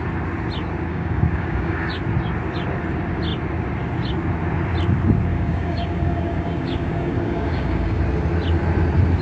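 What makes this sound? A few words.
bird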